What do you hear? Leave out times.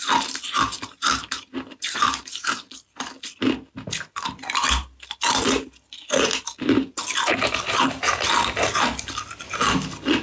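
Hard ice cubes crunched and chewed between the teeth: a dense, uneven run of sharp cracks and crunches as the ice breaks up, with a couple of short pauses.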